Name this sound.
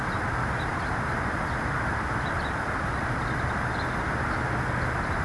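ambient noise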